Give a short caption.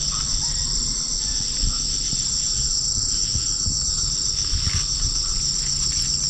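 A steady, high-pitched chorus of insects with a fast trilling pulse, over faint rustling of ferns and leaves being handled.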